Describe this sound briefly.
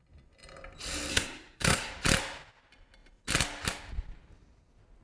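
Cordless drill-driver spinning in short bursts as it runs bolts into a pump's end plate.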